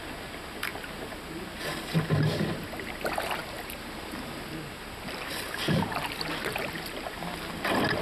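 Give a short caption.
A wooden canoe paddle dips and pulls through calm lake water, making stroke after stroke of swishing and splashing with drips. A few sharp knocks come through the water sound.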